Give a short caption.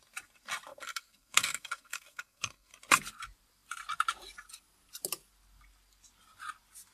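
Plastic front trim of a BMW E46 steering wheel being worked loose and pulled off by hand: a string of irregular plastic clicks, knocks and rattles.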